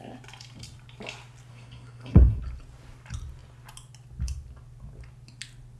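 Close-miked eating sounds: swallowing milk, then biting into and chewing a soft, cream-topped pandoro bread. A heavy low thump comes about two seconds in and a softer one about two seconds later.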